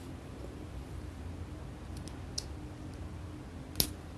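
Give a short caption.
Small plastic Lego bricks being pressed and snapped together by hand: a few short, sharp clicks.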